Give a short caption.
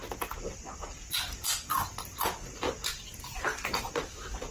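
A person chewing and biting pork leg.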